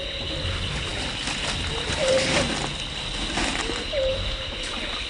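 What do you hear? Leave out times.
Forest ambience.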